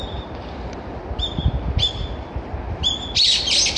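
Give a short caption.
Small birds chirping.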